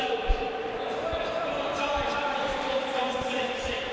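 Ice hockey rink sound: a sharp thud of the puck against the boards about half a second in, then lighter knocks of play on the ice, over a steady hum of crowd voices.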